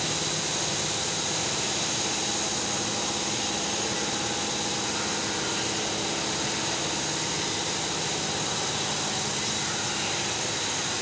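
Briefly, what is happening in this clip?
Steady mechanical hum and hiss with several constant tones underneath, with no separate knocks or clear rhythm: the running drone of machinery and ventilation.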